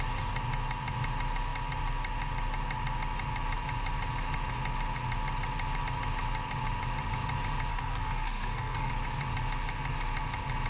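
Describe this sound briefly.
Magni M-22 Voyager gyroplane engine running steadily.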